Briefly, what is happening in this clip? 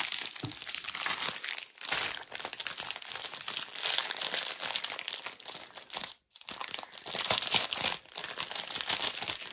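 Plastic packaging of diamond painting drills crinkling and rustling as it is handled and opened.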